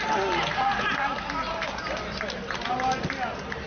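Men's voices shouting and calling out across an open football pitch as players celebrate a goal.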